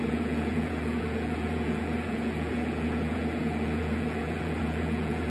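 Room tone: a steady low hum with an even hiss.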